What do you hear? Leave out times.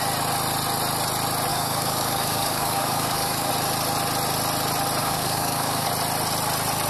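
Small single-cylinder petrol engine running steadily, driving an all-in-one grinder that is being fed black soldier fly larvae to mill them into paste.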